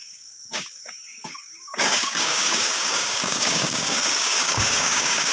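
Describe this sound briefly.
Long-poled egrek sickle cutting at an oil palm crown: a few short sharp cracks.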